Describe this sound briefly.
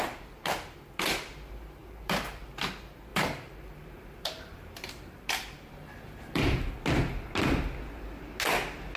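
Body percussion by a few people: hands patting the chest and belly and clapping together in a steady repeating rhythm, a series of dull thumps and sharper claps.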